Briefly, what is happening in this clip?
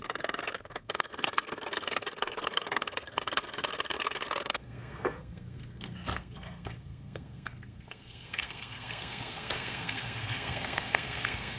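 Kitchen food-preparation sounds: clicks and rustles of packaging and dishes being handled, alternating with stretches of running or pouring water.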